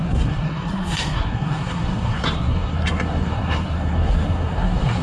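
Tractor engine running steadily with a low drone, with several sharp metallic clinks and knocks over it.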